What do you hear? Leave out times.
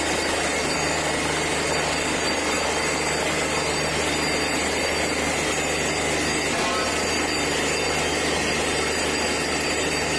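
Borewell drilling rig drilling with compressed air: a steady pounding clatter from the down-the-hole hammer over the drone of the rig's engine and compressor.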